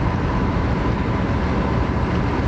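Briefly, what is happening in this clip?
Chevrolet El Camino's 454 big-block V8 running on the road during a test drive.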